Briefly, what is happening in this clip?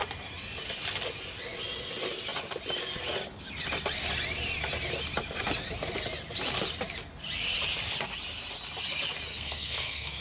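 High whine of 1/24-scale RC rock crawlers' small electric motors and geared transmissions, wavering up and down in pitch with the throttle. Frequent clicks and knocks from the tyres and chassis against the rocks.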